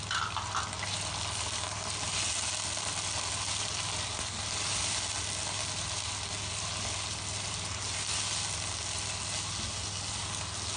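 Chicken pieces, browned onions and ginger-garlic paste frying in hot oil in a non-stick wok, a steady sizzle that swells a few times as a spatula stirs and turns the food. A few light knocks near the start.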